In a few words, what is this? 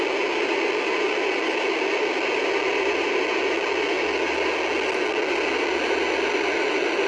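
Geiger counter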